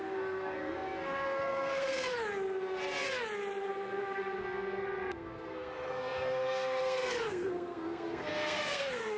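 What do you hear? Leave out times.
Racing motorcycles passing flat out one after another, a dozen or so in quick succession. Each engine note drops sharply in pitch as the bike goes by, with a brief loud peak at each pass, and the next bike is already audible as the last one fades.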